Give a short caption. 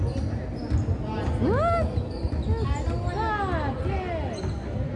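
A basketball being dribbled on a hardwood gym floor, with frequent short high squeaks of sneakers on the court and the voices of players and spectators, echoing in a large gym.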